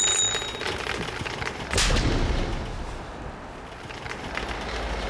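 A bicycle bell rings briefly, then about two seconds in comes a single loud, sharp bang with a short ringing tail.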